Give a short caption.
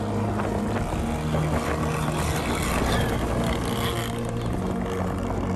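Gasoline RC power boat's engine running at speed, holding a steady note.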